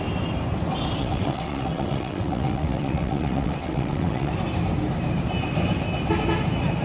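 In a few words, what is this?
horn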